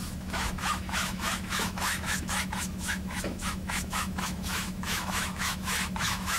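A two-inch paintbrush stroked quickly back and forth over an oil-painted canvas, blending the dark paint: a soft, rhythmic scratching of about three to four strokes a second. A faint steady hum lies underneath.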